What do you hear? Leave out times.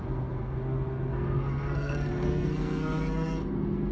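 Car engine under hard driving at track speed, heard from inside the cabin over heavy wind and road noise; its pitch falls and climbs several times as the revs change.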